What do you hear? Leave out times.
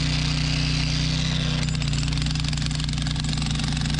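Mophorn 3600 W electric demolition hammer running continuously, its chisel hammering rapidly into hard ground and concrete.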